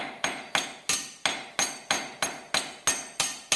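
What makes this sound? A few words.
hammer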